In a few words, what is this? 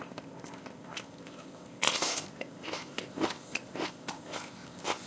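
eating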